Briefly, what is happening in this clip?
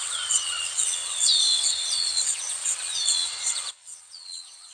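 Outdoor nature ambience.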